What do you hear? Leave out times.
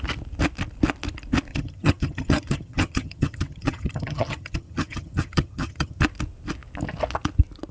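Close-miked chewing of raw oyster: a dense run of wet, squishy mouth clicks and smacks.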